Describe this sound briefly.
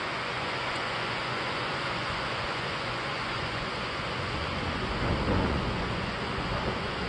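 Thunder rolling in a long, deep rumble over steady rain.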